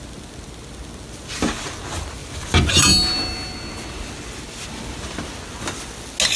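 Clothes hangers clinking on a clothing rack rail. A few light knocks, one about two and a half seconds in that rings briefly, and a quick run of clicks near the end.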